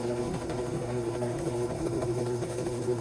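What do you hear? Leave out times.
Small bench drill press running steadily as its bit bores a hole into a brass rod.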